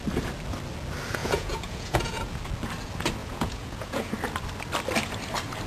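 Footsteps on a tiled path with handling noise from a carried camera: light, irregular clicks and knocks over a low rumble.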